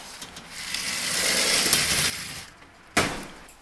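A sliding glass door running along its track with a rising rush that stops abruptly, then a single sharp bang a little past three seconds as a door is shut.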